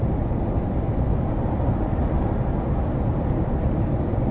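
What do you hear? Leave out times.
Steady, unbroken rumble of road and engine noise from a vehicle cruising at motorway speed, heaviest in the low range.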